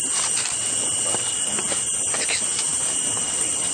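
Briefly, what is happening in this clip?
Steady, high-pitched drone of rainforest insects, unbroken throughout.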